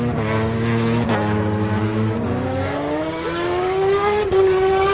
Free practice ... part two ... Melbourne Loop ... mixture 990cc four strokes an d500cc two strokes ...